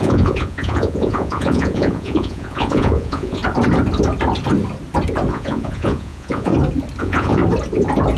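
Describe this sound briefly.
Small waves lapping and slapping irregularly against the hull of a small fishing boat, with occasional light knocks.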